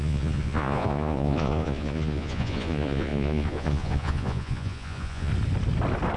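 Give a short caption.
Wind buffeting a helmet-mounted camera's microphone while a downhill mountain bike rolls fast over loose rocky trail, its tyres crunching on the stones with many small knocks.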